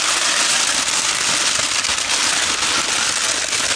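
Aluminium foil crinkling and crackling without a break as hands fold and press it around a large joint of meat.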